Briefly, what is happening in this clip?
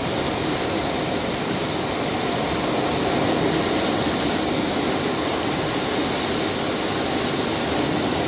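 Ocean surf breaking on a rocky shoreline and washing through the rocks: a steady rush of foam that swells as waves come in.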